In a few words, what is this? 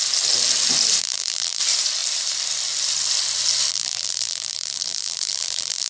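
frying steak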